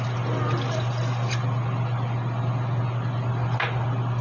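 Kitchen knife slicing bottle gourd (upo) on a wooden cutting board, a couple of sharp taps as the blade hits the board, about midway and near the end, over a steady low hum.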